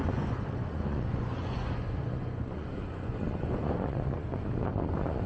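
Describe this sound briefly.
Wind noise on the microphone over a motorbike engine running steadily while riding along a road.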